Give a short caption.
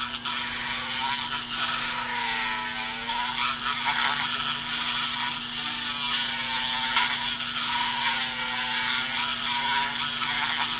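Die grinder cutting poured aluminum filler in the EGR port of an Oldsmobile 350 cast iron cylinder head: a high whine whose pitch wavers up and down as it works.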